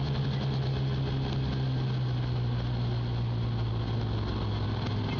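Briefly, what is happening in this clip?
Snowmobile engine running steadily at trail speed, loud and close.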